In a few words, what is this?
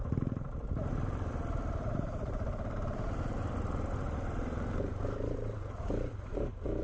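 motorcycle engine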